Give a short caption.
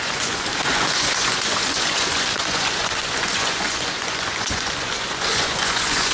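Rain falling on jungle foliage.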